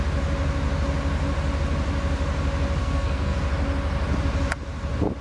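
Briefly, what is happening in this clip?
Strong wind buffeting the microphone.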